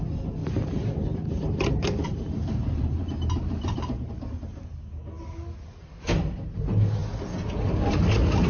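A 1970 Express lift car travelling with a low rumble and a couple of sharp clicks, going quiet as it comes to a stop. About five and a half seconds in there is a sharp clunk, then a louder mechanical rumble as the doors slide open.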